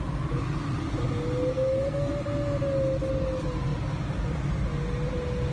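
A glider's audio variometer sounds a single tone that slowly slides up and down in pitch as the rate of climb and sink changes, fading out briefly twice. Under it is a steady low rush of airflow in the cockpit.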